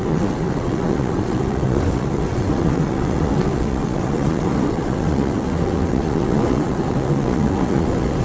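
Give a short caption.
Amphibious Duck tour boat's engine running steadily as the boat motors along the river, with water rushing along the hull.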